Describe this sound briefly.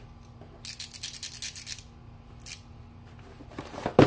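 A cardboard shipping box being handled and cut open with a utility knife.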